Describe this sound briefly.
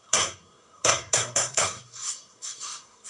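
A spoon knocking sharply against a kitchen container as chopped garlic is tapped off it.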